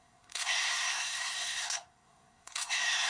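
A 1960s East German camera firing repeatedly, each time a shutter click followed by the whir of its motor winding the film on, about a second and a half per cycle. The shutter, once stuck, now releases every time after being freed with ethanol.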